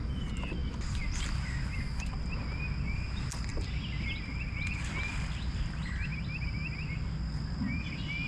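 Open-air ambience: a low steady rumble like wind on the microphone, with small birds chirping in short bursts and a faint steady high whine. A single sharp click stands out about three seconds in.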